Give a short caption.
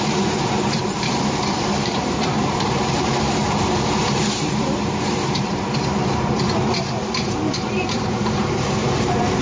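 Yellow noodles being stir-fried in a wok: a metal spatula repeatedly scraping and clanking against the wok, with sizzling over a steady background rush from the gas burner.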